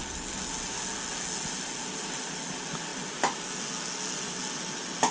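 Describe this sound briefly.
Wood sizzling as high-voltage current from a neon sign transformer burns branching Lichtenberg figures into a wooden pistol stock: a faint, steady hiss.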